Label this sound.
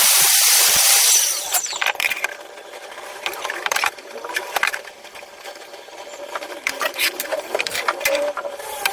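masking tape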